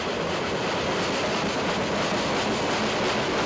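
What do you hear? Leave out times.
Loaded freight-train flatcars rolling past close by: continuous wheel-on-rail noise with fine clicking of the wheels over the track.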